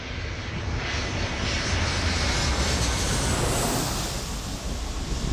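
Boeing 737 airliner on final approach passing low overhead, its jet engines' roar swelling to a peak with a high hiss about three to four seconds in, then easing off as it moves away.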